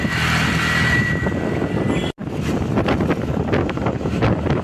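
Riding noise on a moving motorbike: wind buffeting the microphone over the engine and road noise. The sound breaks off for an instant a little under two and a half seconds in.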